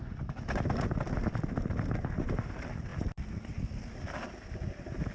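Mountain bike riding fast down a rocky dirt trail: wind buffeting the microphone over a constant clatter of tyres and bike parts rattling on stones and gravel. The sound drops out for an instant a little past halfway.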